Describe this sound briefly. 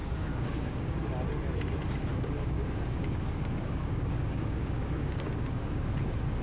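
Cabin sound of a 2002 MCI D4000 coach bus under way: the engine's low drone builds and holds for more than half the time.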